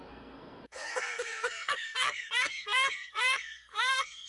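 High-pitched giggling laughter, in a run of about six short bursts starting about a second in.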